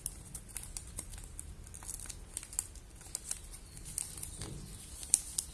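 Small thin clear plastic bag crinkling as a matchbox is slid into it and handled: a scatter of small crackles, with a sharper one near the end.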